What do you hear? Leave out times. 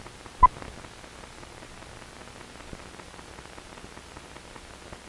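A single short, sharp beep from a film leader's countdown.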